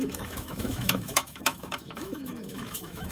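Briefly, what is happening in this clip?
Racing pigeons cooing in a wooden loft: several low coos that rise and fall, mixed with a scatter of sharp taps and wing flutters.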